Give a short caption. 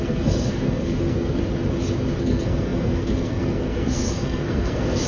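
RER B electric commuter train heard from inside the driver's cab, running through a station without stopping: a steady rumble of wheels on rail with a low steady hum. Several brief high hissing bursts come and go over it.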